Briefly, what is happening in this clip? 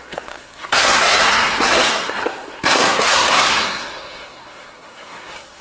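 Shots from a Glock 20 pistol in 10mm Auto, about six in all.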